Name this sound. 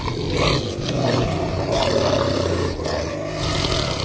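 dog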